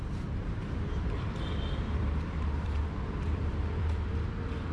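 Steady road traffic noise, a continuous low rumble of passing vehicles.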